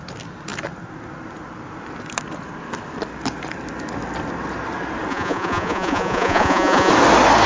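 A car driving past on the road: its tyre and engine noise builds slowly to a peak near the end, then starts to fade. A few faint clicks come earlier.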